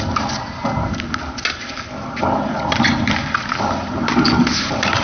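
Tennis ball struck by rackets and bouncing on a hard court during a rally: several sharp pops a second or two apart, the loudest a little over one and a half seconds in.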